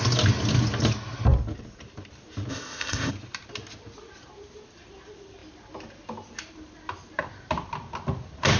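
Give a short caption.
Water trickling and dripping in a Nespresso Lattissima Pro coffee machine, the machine's water leak.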